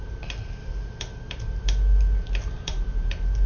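Irregular clicking of computer controls, about two clicks a second, over a faint steady high-pitched whine and a low rumble.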